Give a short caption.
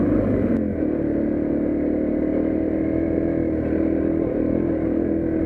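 Yamaha TW200's single-cylinder four-stroke engine running under way on a dirt trail, recorded from the motorcycle itself.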